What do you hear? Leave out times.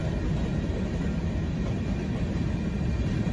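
Hopper cars of a Union Pacific gravel train rolling past: a loud, steady rumble of steel wheels on the rails, heaviest in the low end.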